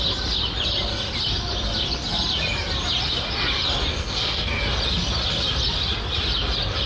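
Many small birds chirping at once in a dense, continuous chorus, over a steady low rumble.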